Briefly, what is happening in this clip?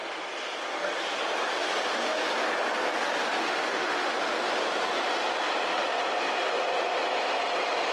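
Container freight train hauled by an EH200 electric locomotive rolling past, a steady noise of steel wheels running on the rails.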